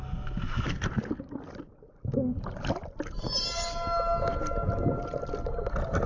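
A diver in fins splashing into the sea off a boat, followed by muffled underwater rushing and bubbling as he swims below the surface.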